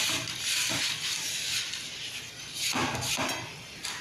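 Hand mixing flour and water into a dough on a plate: quiet rubbing and scraping of fingers through the flour against the plate, with two sharper scrapes close together about three seconds in.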